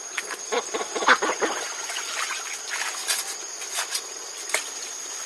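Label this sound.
duck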